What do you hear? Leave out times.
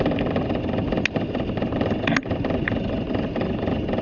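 A boat engine idling with a steady hum.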